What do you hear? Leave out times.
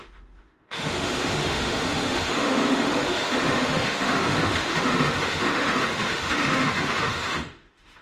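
Ryobi cordless drill with a step drill bit enlarging holes in an aluminum bulkhead flange.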